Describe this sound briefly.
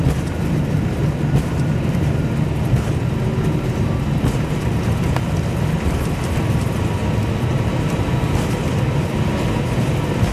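Steady cabin noise of a jet airliner taxiing after landing: a low, even rumble from the engines at idle and the wheels rolling, with a faint steady whine above it.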